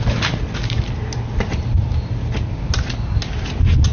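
Hoof pick scraping packed mud out of the sole of a shod pony's hoof: a string of small scrapes and clicks, with a couple of dull thumps.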